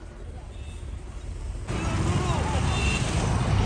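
Low engine rumble inside a moving van, then about two seconds in an abrupt switch to louder roadside traffic noise from passing vehicles.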